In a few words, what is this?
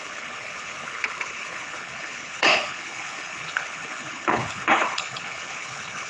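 cooking pot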